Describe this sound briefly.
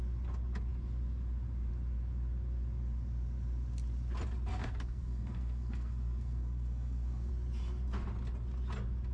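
Excavator engine running steadily under working load, heard from inside the cab.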